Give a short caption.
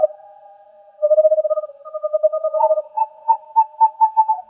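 Owl calls.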